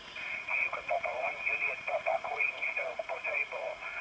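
A distant amateur station's voice received on 10-metre single sideband and played through the Elecraft KX3 transceiver's speaker. It sounds thin and narrow-band, with a steady high-pitched hiss running under it.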